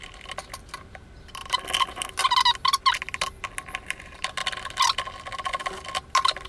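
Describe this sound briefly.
A screwdriver undoing the small screws in an electric kettle's base: a run of small irregular clicks, scrapes and brief squeaks.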